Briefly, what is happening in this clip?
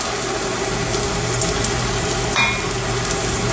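Serabi batter sizzling in the oiled cups of a hot cast iron pan on a gas burner, over a steady low hum. A few light clicks ring out as the spoon knocks against the batter bowl and the pan.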